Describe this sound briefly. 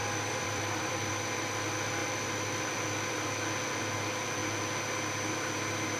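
Milling machine spindle running while a boring cutter re-bores the throttle bores of a Porsche mechanical-fuel-injection manifold, with coolant spraying; a steady machine hum and whine.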